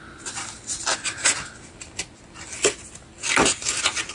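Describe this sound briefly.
Sheets of patterned paper from a paper pad being lifted and turned over by hand: faint rustling with scattered crisp paper snaps.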